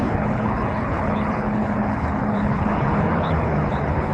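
Steady street traffic noise with a low engine hum from a vehicle, and a few faint high chirps now and then.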